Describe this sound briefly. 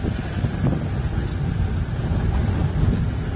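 A vehicle driving over a rough dirt track, heard from inside the cabin: a steady engine and road rumble with constant small knocks and jolts, and wind on the microphone.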